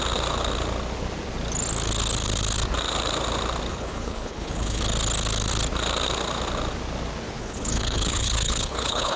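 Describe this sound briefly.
Domestic tabby-and-white cat purring steadily.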